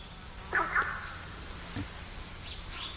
魚池鄉五城村三角崙, Taiwan - in the woods
birds sound, Ecological pool, frogs chirping, in the woods